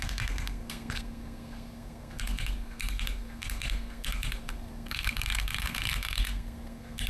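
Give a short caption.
Typing on a NEO65 gasket-mount mechanical keyboard fitted with lubed JWICK Molly linear switches on an aluminium plate, no foam, with Cherry Olivia keycaps: quick clacky keystrokes in bursts with short gaps between them.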